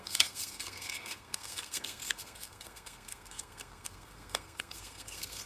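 Torn pieces of watercolour paper being handled and gathered, giving faint scattered rustles and small clicks.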